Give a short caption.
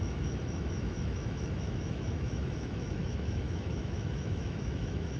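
Insects chirping in an even, rapid pulse, over a steady low rushing noise.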